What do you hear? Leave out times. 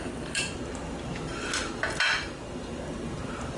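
A knife clicking and clinking against a plate as an apple guava is cut into pieces.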